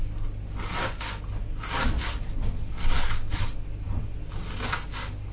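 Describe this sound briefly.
Food-preparation handling noise.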